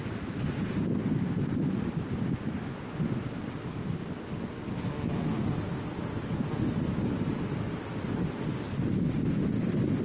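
Wind buffeting a pocket camcorder's built-in microphone, a low, uneven, gusting rumble. A couple of faint clicks come near the end.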